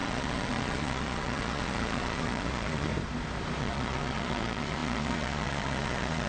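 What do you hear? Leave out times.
Gas-engine Echo PW3600 pressure washer running steadily, with the loud hiss of a flat surface cleaner spraying across concrete.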